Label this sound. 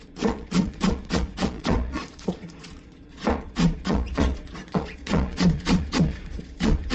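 knife chopping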